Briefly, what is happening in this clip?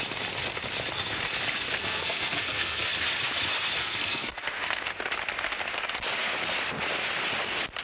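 Horse-drawn stagecoach on the move: a dense rattle of the team's rapid hoofbeats and the coach's wheels.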